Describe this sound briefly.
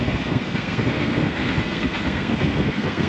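Passenger train coach running at speed: a steady rumble and clatter of wheels on the rails.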